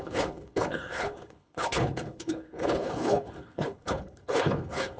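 Hand hacksaw with a Lenox blade sawing through the old kitchen sink drain strainer fitting, in repeated rasping back-and-forth strokes at an uneven pace.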